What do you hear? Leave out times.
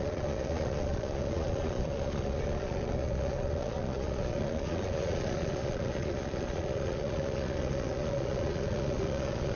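Baja 200cc minibike's small single-cylinder four-stroke engine running as the bike is ridden.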